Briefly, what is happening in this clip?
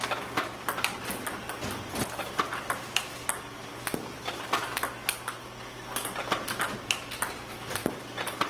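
Table tennis balls clicking in a quick, steady rhythm as a ball robot feeds them and a player loops them back with a paddle, each ball ticking off the paddle and bouncing on the table. A steady low hum runs underneath.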